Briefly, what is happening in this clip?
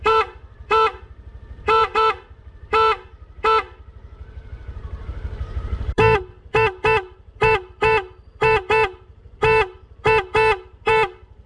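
PIAA OTO-style snail horn on a Honda Click scooter, sounded in many short toots, singly and in quick runs.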